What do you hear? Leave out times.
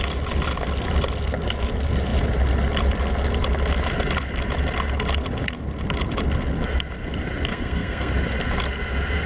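Mountain bike riding over a dirt singletrack, heard from a camera mounted on the bike: wind rumbling on the microphone, tyres crunching over dirt and the bike rattling over bumps.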